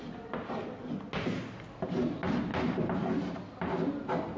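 Chalk on a blackboard as figures are written: a series of sharp taps, about seven in all, with softer scraping between them.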